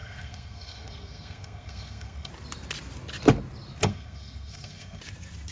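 A car door being unlatched and opened: two sharp clicks about half a second apart, the first and louder about three seconds in, over a steady low rumble.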